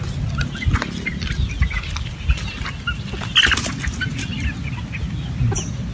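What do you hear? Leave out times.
A flock of young chickens clucking in short, scattered calls as they forage.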